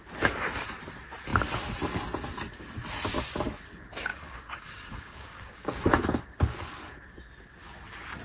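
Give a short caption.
Pages of a large photobook being turned and smoothed down by hand: faint rustling and sliding of paper, with a few soft taps and flaps of pages later on.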